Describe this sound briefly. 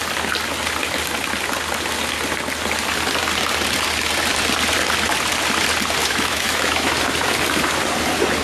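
Garden pond fountain and small rock waterfall splashing steadily into the pond, falling water pattering on the surface.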